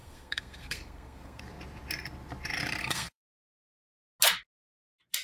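Small magnetic balls being handled, clicking and scraping against each other and a clear plastic sheet, followed by two short, sharp clicks about a second apart near the end.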